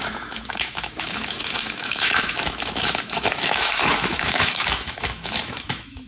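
A black-and-silver protective bag rustling and crinkling in the hands as it is opened and a graded card slab is slid out: a dense run of quick crackles, busiest in the middle, dying away near the end.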